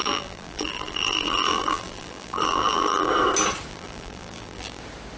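Steel parts of a bearing-drawing tool (washers, tubing and threaded bar) clinking and scraping against each other and the wheel hub as they are fitted: two sharp clicks, two stretches of scraping with a thin metallic ring, and a clink about three and a half seconds in.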